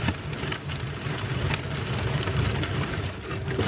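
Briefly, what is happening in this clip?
Bike-pedalled drum thresher running: chains whirling inside the wooden drum beat dry bean plants, a steady dense rush and rattle of pods, stems and beans, with a low hum underneath.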